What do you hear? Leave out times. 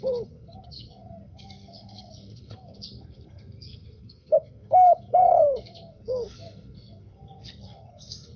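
Spotted dove cooing.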